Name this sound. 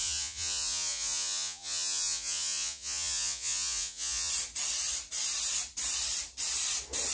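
spray paint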